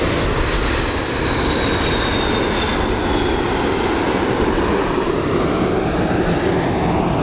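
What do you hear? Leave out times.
McDonnell Douglas MD-80-series jet airliner's rear-mounted jet engines on landing approach: a steady deep rumble with a shifting, sweeping roar as the jet passes.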